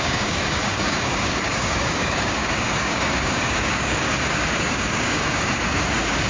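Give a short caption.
Whitewater of a mountain creek rushing over rock ledges, a loud, steady, unbroken rush.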